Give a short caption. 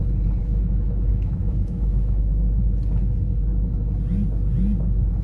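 A car driving on a dirt road, heard from inside the cabin.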